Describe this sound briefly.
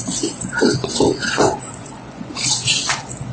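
A spoon stirring thick chocolate cake batter in a bowl, with irregular soft taps and scrapes against the bowl's side.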